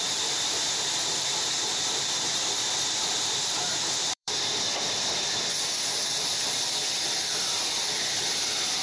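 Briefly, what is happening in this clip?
Large sawmill band saw cutting through a teak log: a loud, steady hissing whir of the blade running through the wood over the hum of the machine.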